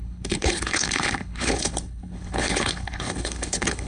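A hardened plaster shell around a squishy toy being squeezed and cracked by hand. One sharp crack comes about half a second in, then a run of small crackles and crunches as the shell breaks up.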